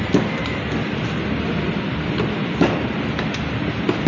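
A few faint clicks of a Phillips screwdriver turning the brush-holder screw into a sewing machine motor, over a steady background hiss.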